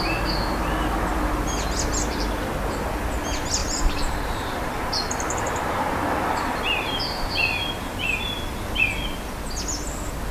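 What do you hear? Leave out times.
Small songbirds chirping and twittering in short high calls.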